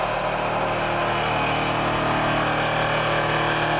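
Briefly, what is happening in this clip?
Steady mechanical drone of a vibratory pile hammer and its power pack driving steel sheet piles.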